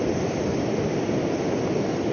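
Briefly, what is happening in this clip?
Steady rushing noise of a portable gas camping stove burning under a pot of rice at a rolling boil, mixed with the flow of the river.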